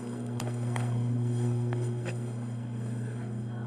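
A steady low mechanical hum, with a sharp click about half a second in and a few fainter ticks.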